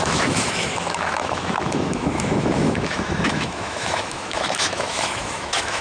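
Footsteps on pavement with rustling from the handheld camera being carried along: a string of irregular taps and scuffs.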